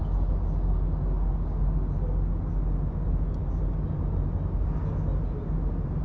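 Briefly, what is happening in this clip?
Semi-truck diesel engine idling steadily, a low, even rumble.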